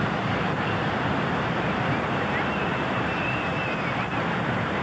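Ocean surf breaking on a beach: a steady, even rush of waves.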